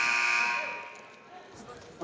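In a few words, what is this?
scoreboard buzzer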